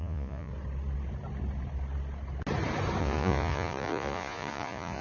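Boat engine running with a steady low hum. About two and a half seconds in, the sound cuts abruptly to a louder rush of wind on the microphone and water against the hull over the engine, as the boat runs on open water.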